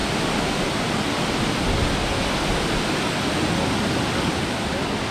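Nauyaca waterfall pouring, a steady, even rushing noise.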